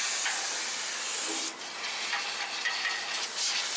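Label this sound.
spray gun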